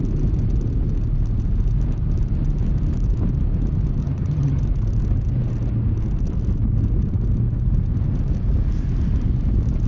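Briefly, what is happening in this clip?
Honda ADV160 scooter's single-cylinder engine and road noise, a continuous low rumble as it is ridden at an even pace.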